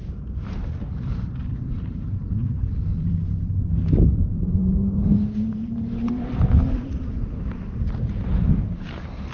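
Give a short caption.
Irregular knocks and clatter of gear handled on a plastic fishing kayak, over a steady low rumble.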